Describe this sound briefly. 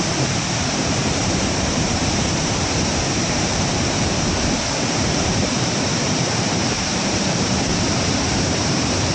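A large waterfall in heavy flood flow: a steady rush of water pouring over rock and through rapids.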